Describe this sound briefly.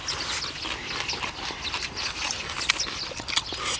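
People eating braised kimchi and rice: close chewing with many small clicks and smacks scattered throughout, over a steady low hum.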